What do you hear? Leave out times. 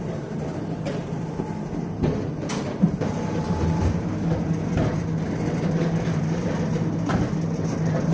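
Brick-making plant machinery running steadily: a continuous low mechanical hum with irregular clanks and knocks throughout.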